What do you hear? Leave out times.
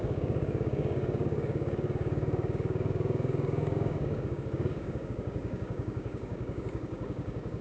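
Motorcycle engine running while riding, with road and wind noise.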